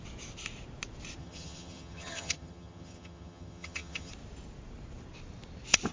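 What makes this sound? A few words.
kitten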